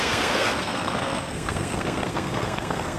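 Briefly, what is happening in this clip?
Honda CBR600F inline-four engine under heavy wind rush at riding speed. The wind dies down as the bike slows.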